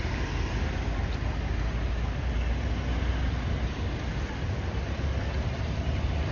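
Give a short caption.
Busy road traffic, mostly motorbikes and scooters.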